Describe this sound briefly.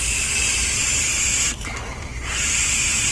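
A puff on an Aspire Nautilus X mouth-to-lung vape tank running at seventeen watts: breath drawn through the tank and vapour blown out.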